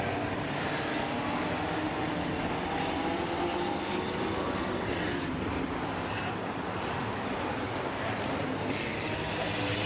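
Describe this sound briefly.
Racing stock car engines running, their pitch rising and falling as the cars drive round the track, over a constant rumble.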